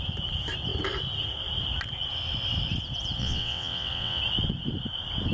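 A dense chorus of spring peepers, a steady high-pitched peeping of many frogs at once, over a low rumble. There is a single sharp click about two seconds in.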